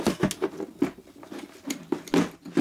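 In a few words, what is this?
drill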